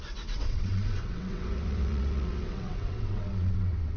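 Nissan Frontier pickup's engine starting, heard from inside the cabin: a click, then the engine catches about a second in and revs up in a brief flare before easing back toward idle.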